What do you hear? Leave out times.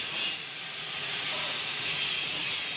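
Electric angle grinder grinding steel: a steady, loud, high grinding hiss over the motor's hum, easing briefly a few times as the disc comes off the metal.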